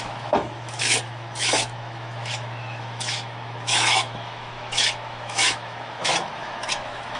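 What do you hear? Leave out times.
Bricklayer's steel trowel scraping and tapping on brick and mortar in short, irregular strokes, over a steady low hum.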